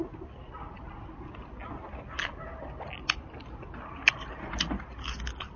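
Close-up chewing and crunching of fried dried squid, with sharp crackly bites scattered through, more of them in the second half.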